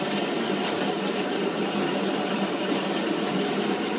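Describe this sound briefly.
Motor-driven grape crusher running steadily, with a constant hum under the grinding and spattering of crushed grapes and juice falling into the vat.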